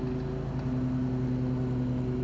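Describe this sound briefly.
An engine running steadily at a constant speed, loud and close, with a droning even pitch that doesn't change throughout.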